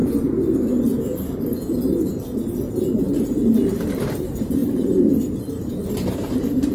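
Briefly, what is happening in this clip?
Several domestic pigeons cooing at once in a continuous, overlapping low burble.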